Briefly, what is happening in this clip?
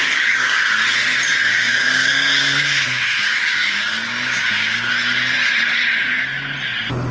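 Volvo 740 sliding sideways with its tyres squealing, while the engine revs rise and fall over and over.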